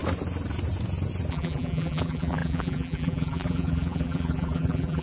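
Jaguar XJ6 4.2's XK straight-six engine idling steadily after a cold start, heard at the rear by the exhaust tailpipes.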